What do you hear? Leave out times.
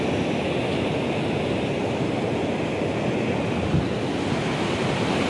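Fast, turbulent muddy river water rushing steadily.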